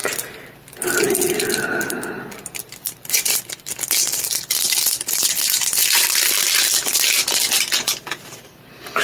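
Plastic shrink wrap being torn and crumpled off a deck of trading cards: a dense run of fine crinkling, heaviest in the middle and stopping shortly before the end.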